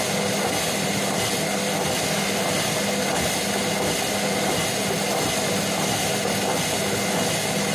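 Hotpoint Ariston front-loading washing machine in its wash cycle: the motor hums steadily as the drum turns, with sudsy water and laundry sloshing and tumbling inside.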